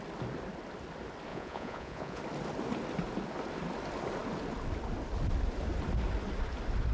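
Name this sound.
sea waves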